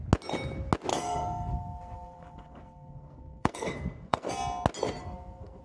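Five pistol shots, two close together and then three after a pause of over two seconds, each hit followed by struck steel target plates ringing with a sustained metallic ring.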